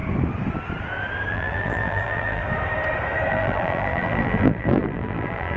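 Boeing 737-800's CFM56-7B jet engines spooling up for takeoff: a whine that rises over about two seconds and then holds steady, over a low rumble. Wind buffets the microphone about four and a half seconds in.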